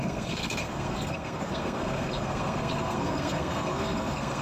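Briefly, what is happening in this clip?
Steady engine and road noise heard from inside a coach bus travelling at speed. A few short thumps stand out.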